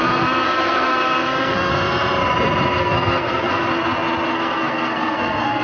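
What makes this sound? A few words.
electric motorbike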